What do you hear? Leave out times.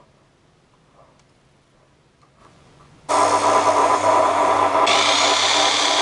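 Electric drill and lathe running while a small metal flywheel is polished.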